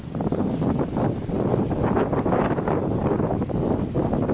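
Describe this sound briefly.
Wind buffeting a phone's microphone in gusts.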